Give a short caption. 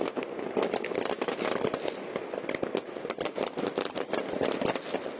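Many fireworks and firecrackers going off at once across a city: a dense, unbroken crackle of bangs and pops.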